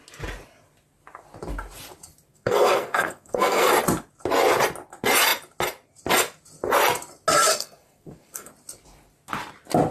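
Diced onion scraped off a plastic cutting board into a stainless steel bowl: a run of about ten quick scrapes, roughly two a second, followed by a few light knocks near the end.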